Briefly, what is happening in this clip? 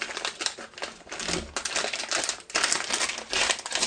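Shiny plastic packaging bag crinkling as it is handled, a dense, irregular run of crackles with brief pauses.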